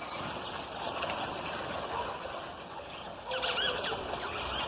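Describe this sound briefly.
Small birds chirping and calling in short, high notes scattered throughout.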